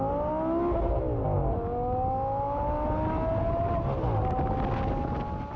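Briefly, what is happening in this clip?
Audi R8's V10 engine with a Fabspeed performance exhaust accelerating hard.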